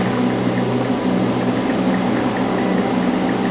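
Steady low mechanical hum with a faint hiss, unchanging throughout.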